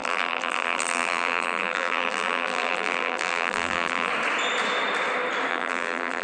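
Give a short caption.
Table tennis rally: the celluloid ball clicking in quick succession off the paddles and the table.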